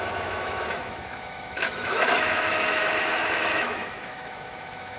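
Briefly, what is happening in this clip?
Soraluce TR 2-2000 radial drill running, its spindle drive and gearbox giving a steady mechanical hum with a light whine.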